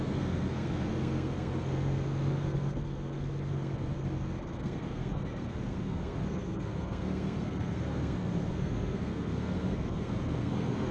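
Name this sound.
engine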